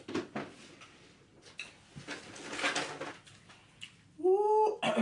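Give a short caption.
A person's mouth noises while eating very hot-spiced fried shrimp.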